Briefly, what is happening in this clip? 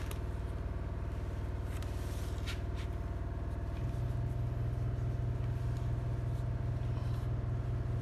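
A steady low hum, with a few faint clicks and scrapes as plastic clips are worked onto a grass catcher bag's metal frame.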